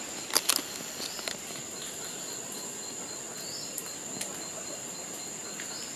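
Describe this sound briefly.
Forest ambience.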